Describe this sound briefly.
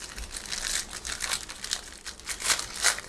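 Foil wrapper of a Panini Donruss basketball hobby pack being torn open and crinkled by hand.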